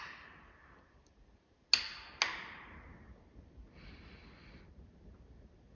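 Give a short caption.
Hammer blows driving a felling wedge into the cut of an oak.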